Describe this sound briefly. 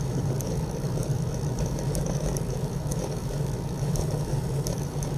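Bicycle rolling along a wet tarmac road: a steady low rumble of tyres and road, with scattered light clicks and rattles from the bike.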